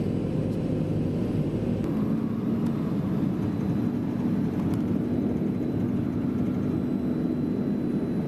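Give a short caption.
Large tractor diesel engines running steadily under load.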